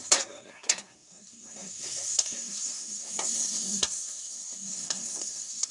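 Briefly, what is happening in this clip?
Pork pieces sizzling as they fry in a metal pan, with a metal spatula scraping and clinking against the pan.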